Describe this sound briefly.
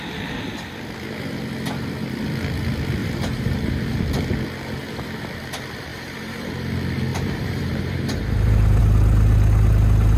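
A low rumble with a few sharp clicks while the Stinson's propeller is swung by hand.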